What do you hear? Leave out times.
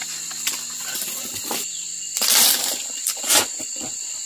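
Insects droning steadily in several high-pitched tones, with scattered sharp knocks and short rustles on top.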